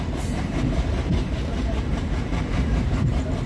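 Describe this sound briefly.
ICF passenger coach running along the track: a steady low rumble of wheels on rail with irregular clicks over the rail joints.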